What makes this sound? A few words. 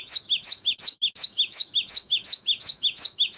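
cinereous tit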